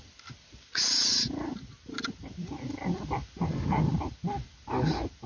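German hunting terriers (Jagdterriers) fighting a fox underground in its earth: a rapid run of short, low-pitched dog sounds, with one loud burst just over half a second in.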